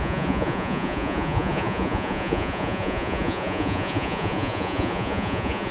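Outdoor ambience: steady wind rumble on the microphone with a low hum that stops about two seconds in, and a few faint high bird chirps, including a quick short trill past the middle.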